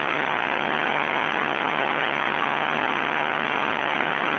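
Steady rain falling, an even hiss with no single drops or events standing out.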